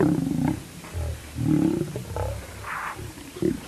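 Distorted playback sound from a failing VHS tape: warbling, voice-like sounds come in short bursts, with their pitch bending and smeared out of shape. It is the sign of a damaged or worn tape or a faulty VCR.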